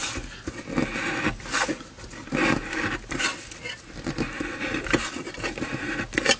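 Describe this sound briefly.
A tin can being cut open around its rim with a knife.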